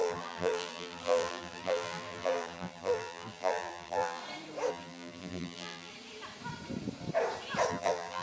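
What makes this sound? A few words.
dog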